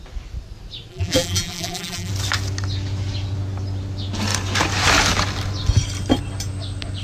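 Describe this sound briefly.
Dry branches snapping and rustling as deadwood is broken off and gathered.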